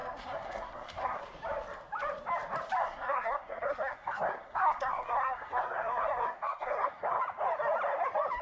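A pack of hunting dogs yelping and baying, many voices overlapping, getting denser and louder from about one and a half seconds in: hounds giving tongue during a wild boar chase.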